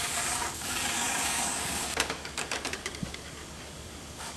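Aerosol cavity wax spraying through an extension wand into a car door's inner cavity: a steady hiss for about two seconds that then stops, followed by a few light clicks.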